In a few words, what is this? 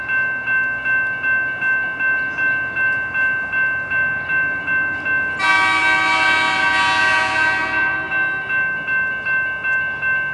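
crossing bell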